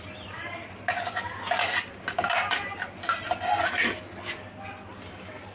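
A wire whisk scraping and clinking against a stainless steel bowl in irregular strokes, mixing thick, coarsely ground urad dal batter.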